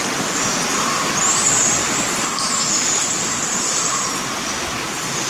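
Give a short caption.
Forest ambience.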